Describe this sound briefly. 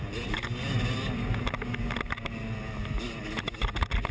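Dirt bike engine heard from the bike itself, revving up and down over and over as the rider works the throttle and gears around a motocross track, with frequent sharp knocks and rattles from the bike over rough ground.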